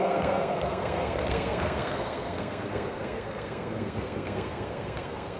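Handballs bouncing on a sports-hall floor: a few scattered bounces over the hall's steady background noise.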